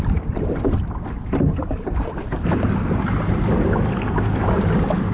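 Kayak paddle strokes: the double-bladed paddle dipping and splashing in the water, with irregular knocks and one louder thump a little under one and a half seconds in. A steady low hum sets in about halfway through, with wind on the microphone.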